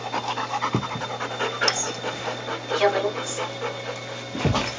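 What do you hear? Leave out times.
Panting breaths, repeated quickly.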